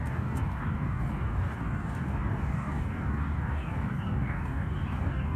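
Steady low rumble of city traffic, with a few faint high chirps above it.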